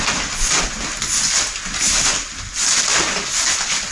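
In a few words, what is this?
brushing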